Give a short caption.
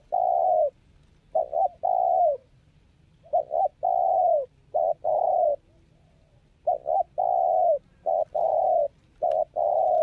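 Spotted dove (tekukur) cooing steadily, a decoy bird calling to lure wild doves.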